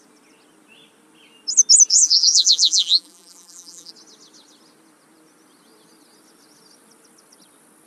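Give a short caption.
Common yellowthroat (yellowthroat warbler) singing.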